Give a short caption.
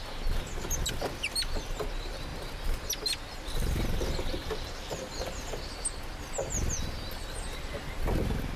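Small songbirds at a seed feeder: many short, high chirps and calls of tits, with scattered taps and knocks of birds landing and pecking on the dishes.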